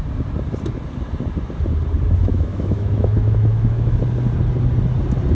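Car cabin noise while driving: a low road rumble and engine hum, with a steady low drone through the middle.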